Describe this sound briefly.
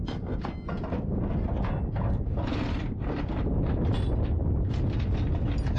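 Steel tie-down chain links clinking and knocking against each other and the trailer deck as the chain and binder are hooked up, a string of irregular sharp knocks. Wind rumbles on the microphone underneath.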